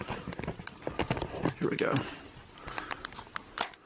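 Handling noise from a camera being picked up and carried: a string of light clicks and knocks, with one sharper click near the end.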